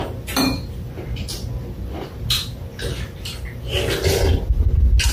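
Spoons and chopsticks clicking lightly against bowls now and then as two people eat soup and side dishes, with soft chewing and sipping. A low muffled rumble comes in for the last couple of seconds.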